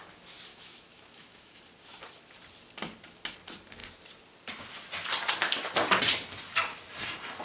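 Particleboard furniture panels being handled on a cardboard-covered floor: a few light taps and a knock, then from about five seconds in a busier stretch of scraping, rubbing and clicking as the panels are shifted and fitted together.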